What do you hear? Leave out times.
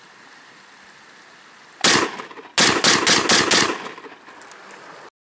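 Two sharp clicks.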